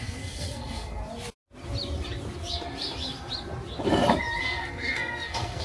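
Small birds chirping and calling, with a short rush of noise a little past the middle.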